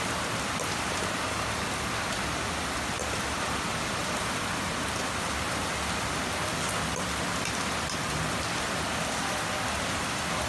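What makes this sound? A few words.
kitchenware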